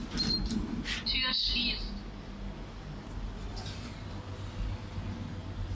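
A short recorded elevator voice announcement, under a second long, about a second in, preceded by a few light clicks with a brief high beep. A low steady hum runs under it inside the elevator cab.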